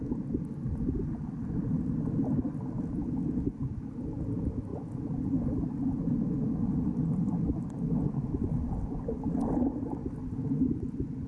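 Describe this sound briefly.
Muffled underwater rumble and gurgle of water moving around a submerged camera's microphone, steady throughout, with faint scattered clicks.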